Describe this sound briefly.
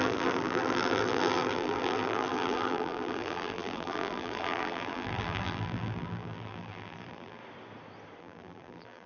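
Airbus A320-family jet airliner on final approach with gear down, passing by.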